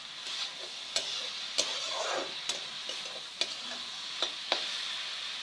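Vegetables sizzling in a steel kadhai over a wood fire, with a steady hiss. A metal spatula stirs them, knocking against the pan in sharp clicks about once a second and scraping the pan once about one and a half seconds in.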